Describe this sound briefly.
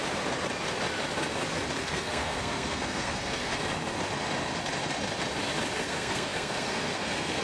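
Freight cars of a passing train (flatcars loaded with excavators, covered hoppers and tank cars) rolling by: a loud, steady noise of steel wheels running on the rails.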